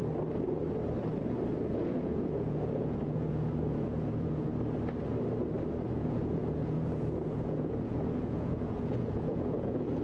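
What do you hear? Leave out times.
Vintage railcar's engine running steadily under way, with the rumble of its wheels on the track; a steady drone with no change in speed or pitch.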